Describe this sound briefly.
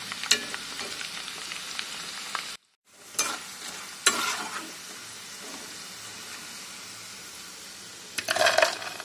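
Chickpea-flour pakoras sizzling as they are re-fried in hot oil in a wok, with scattered sharp clicks of a spatula against the pan as they are stirred.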